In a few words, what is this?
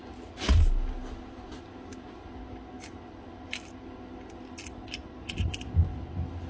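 power driver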